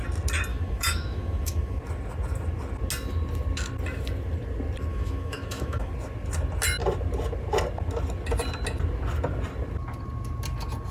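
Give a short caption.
Scattered quiet clicks and taps of a screwdriver, screws and metal parts as an amplifier module on its finned aluminium heatsink is unscrewed and unplugged from the power amplifier's chassis.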